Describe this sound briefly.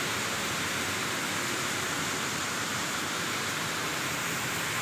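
Rain and traffic on a wet multi-lane highway: a steady hiss of rain and tyres on the wet road, with a low rumble of passing vehicles beneath.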